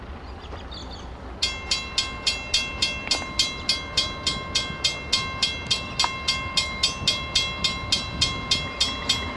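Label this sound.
level crossing bell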